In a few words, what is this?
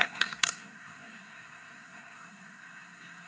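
handling noise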